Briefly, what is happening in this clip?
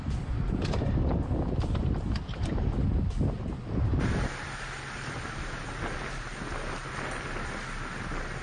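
Wind buffeting the microphone outdoors: a heavy, gusting low rumble with scattered clicks.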